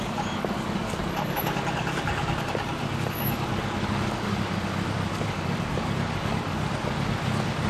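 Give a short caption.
City street traffic: a steady wash of passing cars and engines.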